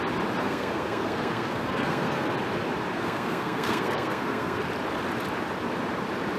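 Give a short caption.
River rapids: whitewater rushing steadily.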